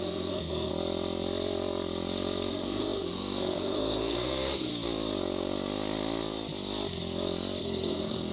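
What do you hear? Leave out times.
Yamaha WR250 enduro motorcycle's single-cylinder four-stroke engine running under changing throttle over loose rock, its pitch rising and falling again and again.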